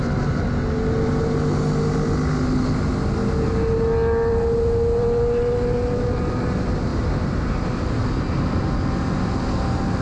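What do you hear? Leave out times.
Kawasaki Z650's parallel-twin engine running steadily as the motorcycle rides along.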